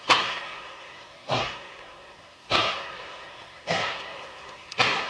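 Exhaust beats of the NSW C38-class steam locomotive 3801: five slow, heavy chuffs evenly spaced a little over a second apart, each a sharp blast dying away. The engine is working hard at very low speed with its cylinder drain cocks open.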